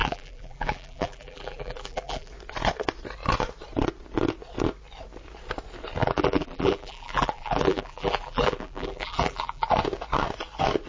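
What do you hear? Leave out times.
Hard ice being bitten and crunched between the teeth, picked up by a clip-on microphone close to the mouth: a quick, irregular run of sharp cracks and crunches that keeps going throughout.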